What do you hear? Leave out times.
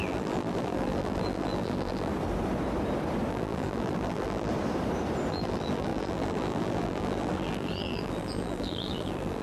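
Steady outdoor background noise with scattered short bird chirps and calls.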